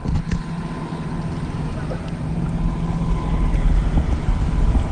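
Steady low hum of a boat motor with wind rumbling on the microphone.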